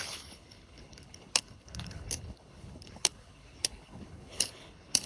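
Footsteps on dry leaf litter and twigs: a handful of sharp, irregular crunches and snaps, spaced about half a second to a second and a half apart, with a faint rustle in between.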